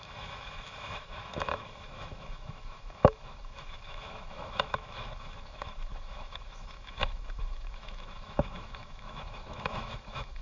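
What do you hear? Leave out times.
Road bicycle being ridden on tarmac: steady wind and road noise on the handlebar camera's microphone, with scattered sharp clicks and knocks from the bike.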